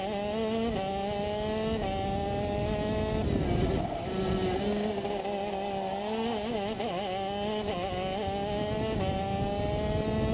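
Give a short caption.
Racing kart's two-stroke engine, heard from the driver's seat under hard racing, its pitch climbing again and again along the straights and dropping back when the driver lifts for corners.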